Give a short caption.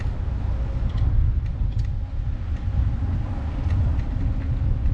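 Wind rumbling and buffeting on a moving action camera's microphone, with scattered light clicks and rattles.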